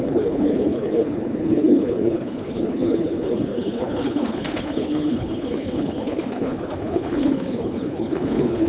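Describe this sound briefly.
A loft full of domestic pigeons, gola and racing pigeons, cooing together in a continuous chorus of overlapping low coos.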